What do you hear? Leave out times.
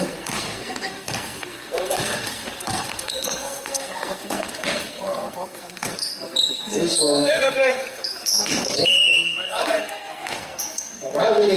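Indoor basketball game: the ball bouncing on the court, brief high-pitched squeaks of players' shoes, and players' voices calling out.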